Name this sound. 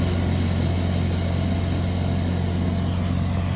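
tractor engine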